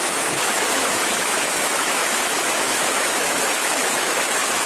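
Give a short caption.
A shallow, rocky river rushing and splashing over stones in a steady, even flow.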